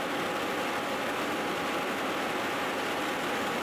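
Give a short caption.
Steady running of heavy diesel machinery, an asphalt paver and a tipper semi-trailer truck whose body is tipping up to unload into the paver's hopper. A steady whine runs through the drone.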